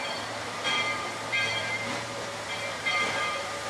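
Virginia & Truckee No. 25 steam locomotive approaching slowly, its bell ringing about once a second over a steady low hum from the engine.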